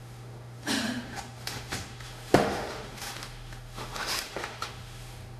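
Handling noises as one fidget spinner is set down and another picked up: several rustling scrapes, with one sharp knock near the middle, over a steady low hum.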